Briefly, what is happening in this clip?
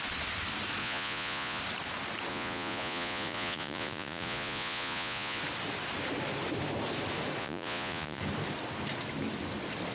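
A night thunderstorm: steady rain falling throughout.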